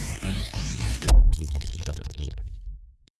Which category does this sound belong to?
Sound effects > Other